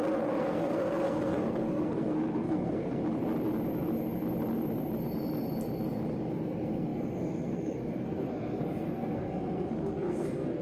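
Singapore MRT Downtown Line train running through a tunnel, heard from inside the carriage: a loud, steady rumble of wheels on rail with a humming electric traction tone that shifts in pitch about ten and a half seconds in.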